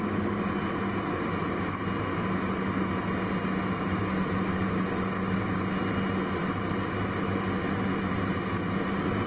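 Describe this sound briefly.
Jet Provost Mk5's Viper turbojet and the airflow heard from inside the cockpit in aerobatic flight: a loud, steady roar with a low hum and high whines that drift slowly in pitch.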